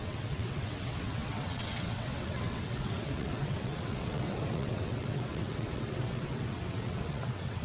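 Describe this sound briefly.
Steady wind rumbling on the microphone.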